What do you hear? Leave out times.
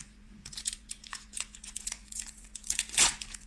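Foil wrapper of a Pokémon booster pack crinkling and crackling in irregular bursts as it is handled.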